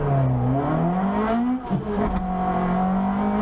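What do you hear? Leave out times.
Peugeot 205 GTI-6 rally car engine heard from inside the cabin.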